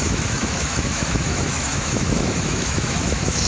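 Fire engines running at a fire scene: a steady low rumble, with wind buffeting the microphone.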